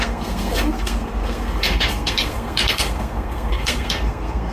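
Scattered light clicks and taps of small things being handled on a tabletop, spaced irregularly and fairly faint.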